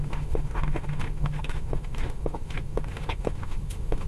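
A person chewing tapioca boba pearls close to a lapel microphone: irregular mouth clicks and smacks, a few each second.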